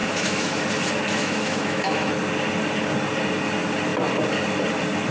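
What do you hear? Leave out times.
Wooden spoon stirring fried onions in hot oil in a non-stick pot, knocking against the pan now and then over a steady sizzle.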